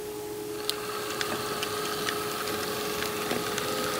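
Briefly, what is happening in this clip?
HO scale model diesel switcher running slowly on the track.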